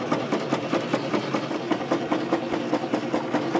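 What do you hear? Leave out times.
Udon noodle-cutting machine running with a fast, regular mechanical clatter as it slices rolled dough into noodles.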